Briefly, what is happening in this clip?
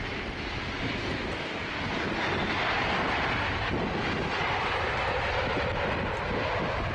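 Boeing 777-200ER arriving.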